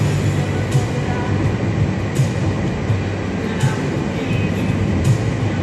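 Road and engine noise inside a moving car: a steady low rumble from the tyres and engine at cruising speed.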